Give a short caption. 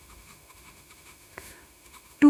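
A pen writing on paper: faint, scattered scratching strokes.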